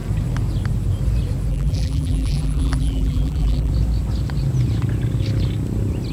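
Outdoor ambience: birds chirping and trilling over a steady low rumble, with a few faint clicks.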